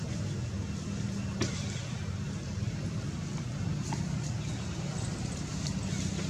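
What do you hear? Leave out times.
Steady low motor hum, like an engine running.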